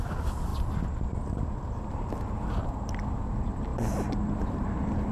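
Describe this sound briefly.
Road traffic passing close by.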